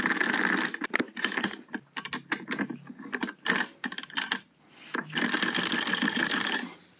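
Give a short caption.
Metal folding bipod of an airsoft FN MK46 replica being worked by hand, its legs swung and extended with ratcheting and clicking.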